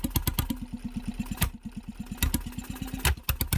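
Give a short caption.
1921 Petter M 2.5 HP two-stroke stationary oil engine running steadily, a regular rapid train of sharp exhaust beats heard close to the open end of its exhaust pipe.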